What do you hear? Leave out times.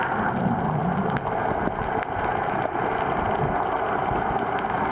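Steady muffled underwater noise picked up by a camera held in the sea, with water gurgling against it.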